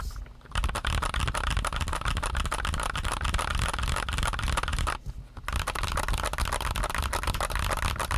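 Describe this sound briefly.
Steady fast typing on a Mistel MD600 split 60% keyboard with Gateron Silver linear switches and OEM-profile ABS keycaps: a dense run of keystroke clacks.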